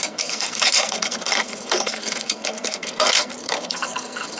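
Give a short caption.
A wet plastic monitor housing and its metal chassis being scrubbed with a scouring pad and rinsed with water, with scratchy rubbing, splashing and frequent knocks and clatter as the parts are handled.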